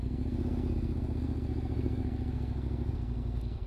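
KTM 1190 Adventure R's V-twin engine idling steadily through an Akrapovic muffler with its baffles removed, then cut off just before the end.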